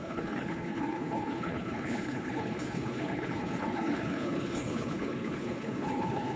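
KAI diesel locomotive pulling slowly into a station, its engine rumbling and growing slowly louder as it approaches. Thin, high squealing tones come and go over the engine sound.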